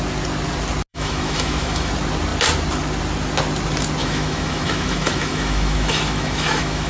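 Packaging handled: a cardboard box and the plastic tube case of a cricket bat grip, with a sharp click about two and a half seconds in and scraping and rustling near the end, over a steady low hum.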